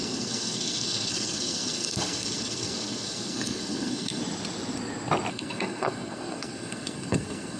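Small, sharp clicks and taps of plastic and metal as a carburetor's plastic float and its thin hinge pin are handled and fitted back onto the carburetor body. They come as a short cluster of ticks from about halfway through.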